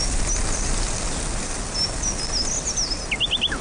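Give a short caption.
Birds chirping and calling over a steady background hiss.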